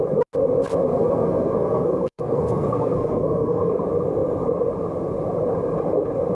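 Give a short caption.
Muffled underwater pool noise picked up by a submerged camera.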